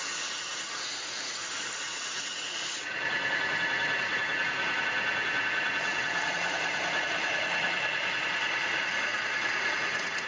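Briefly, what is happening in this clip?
Wood lathe spinning a wooden spindle.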